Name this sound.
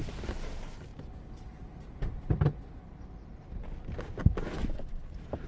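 handling noise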